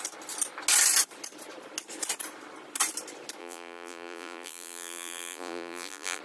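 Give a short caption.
Small metal fender hardware and hand tools clinking and clattering as a front fender is bolted to an e-bike's fork.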